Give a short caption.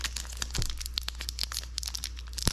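Foil trading-card booster pack wrapper crinkling and tearing as it is ripped open by hand.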